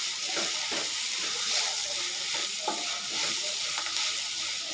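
Amman pacharisi leaves, shallots and spices sizzling in oil in a pan, stirred with a spatula. A steady sizzle, with the spatula scraping and knocking against the pan now and then.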